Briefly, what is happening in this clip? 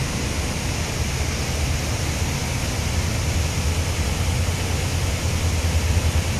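Steady rush of running water: an even hiss over a low rumble.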